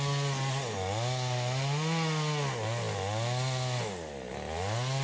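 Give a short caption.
Two-stroke chainsaws cutting sengon wood, the engine pitch rising and falling over and over as the saw bites and eases off.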